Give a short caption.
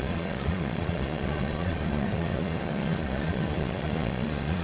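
Tank cars of a freight oil train rolling past at steady speed: a continuous rumble and clatter of steel wheels on the rails.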